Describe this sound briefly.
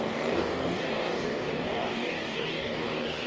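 A pack of single-cylinder flat track race motorcycles running hard around a dirt oval.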